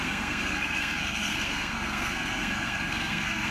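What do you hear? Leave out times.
Eurocopter AS365 Dauphin helicopter running on the ground with its rotor turning: a loud, steady turbine whine over rotor noise.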